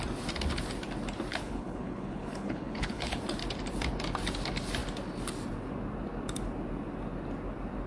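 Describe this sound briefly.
Typing on a computer keyboard.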